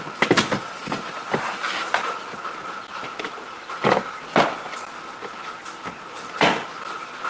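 2008 Honda Odyssey's plastic lower dashboard trim panel being pulled off its retaining clips: a series of sharp plastic snaps and clacks, the loudest about four and a half and six and a half seconds in.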